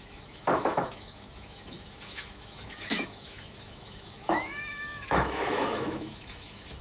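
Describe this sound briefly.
Ceramic cat food bowls filled with dry kibble are set down and slid across a wooden table, giving about six short, sharp clunks spread out over the stretch.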